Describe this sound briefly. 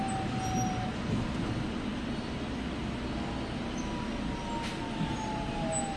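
Ride inside a Seoul Line 1 electric commuter train slowing into a station: a steady rumble of wheels and running gear, with a high whine that slides down in pitch as the train slows.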